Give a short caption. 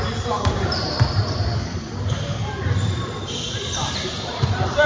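Basketball bouncing on a hardwood gym floor amid players' voices, echoing in a large gym hall.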